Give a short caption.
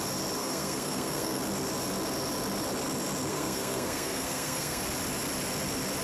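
Lockheed P-3 Orion's four Allison T56 turboprop engines running on the ground: a steady propeller drone with a high turbine whine.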